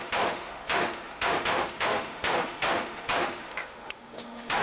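Handgun firing about ten rapid shots, a few a second at an uneven pace, each shot ringing briefly, with one last shot after a short pause near the end.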